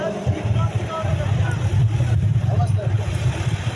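A small farm tractor's engine running close by, a low rumble that swells from about half a second in, under the scattered voices of a large crowd.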